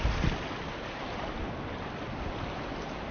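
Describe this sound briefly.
Steady rushing of a creek's rapids, with wind buffeting the microphone in low, uneven rumbles.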